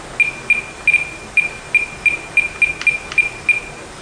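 Spektrum 9-channel DSMX transmitter beeping at each click of its scroll wheel as the telemetry sensor list is scrolled through: about a dozen short, high beeps, all at the same pitch, roughly three a second.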